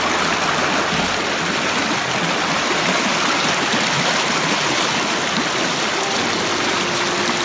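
Muddy, rain-swollen floodwater rushing and churning across a dirt road: a steady, even rush of running water.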